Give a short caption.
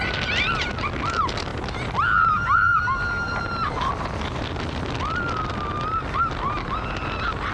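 Two women screaming on a rollercoaster.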